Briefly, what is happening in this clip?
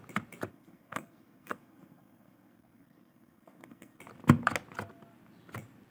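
Computer keyboard keys and mouse buttons clicking in short irregular clusters.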